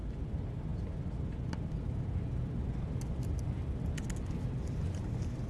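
A steady low rumble of room noise, with scattered light laptop keyboard clicks as a command is typed into a terminal.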